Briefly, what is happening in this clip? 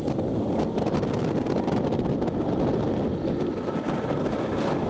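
Wind buffeting the microphone: a steady, rumbling noise.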